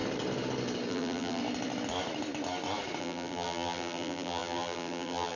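A new two-stroke gasoline chainsaw engine catches on the pull and runs, its speed rising and falling from about one and a half seconds in as the throttle is worked.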